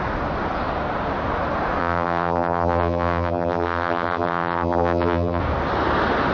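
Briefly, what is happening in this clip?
Cessna Citation Longitude's twin turbofan jet engines: a steady rushing roar that swells and eases a couple of times.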